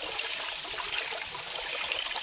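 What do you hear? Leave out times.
Underwater ambient noise heard through the boat-mounted camera's underwater microphone: a steady high hiss of moving estuary water with scattered faint clicks and crackles. No whale calls stand out.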